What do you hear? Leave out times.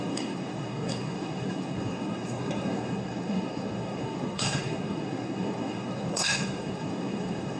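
Cutlery clinking against dishes at a meal table: a few light taps.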